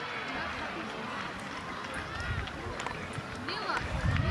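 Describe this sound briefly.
Scattered shouts and calls from spectators and players at a rugby league game, heard at a distance, none clear enough to make out.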